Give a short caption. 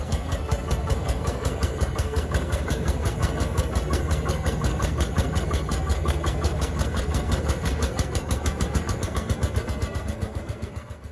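1935 HSCS K40 tractor's 10.6-litre single-cylinder low-compression 'bulb head' diesel engine running with an even, rapid pulsing beat.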